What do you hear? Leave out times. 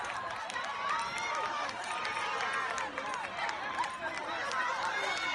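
Crowd of spectators in stadium bleachers, many voices chattering and calling out over one another with no single clear speaker.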